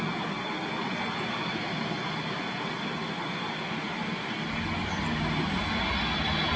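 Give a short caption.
Boeing 777-300ER's GE90 turbofan engines on final approach and flare, a steady rushing jet noise with a faint high whine.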